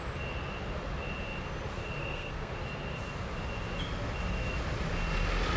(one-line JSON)
{"title": "Sec., Xianmin Blvd., Banqiao Dist., New Taipei City - In the bus transfer station", "date": "2011-11-29 17:11:00", "description": "In the bus transfer station, Traffic Sound\nZoom H4n +Rode NT4", "latitude": "25.01", "longitude": "121.46", "altitude": "10", "timezone": "Asia/Taipei"}